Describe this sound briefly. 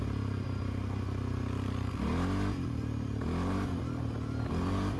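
ATV engine running and revving up and down over and over during the ride, with scattered knocks and rattles.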